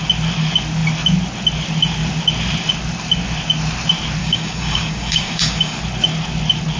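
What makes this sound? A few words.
chirp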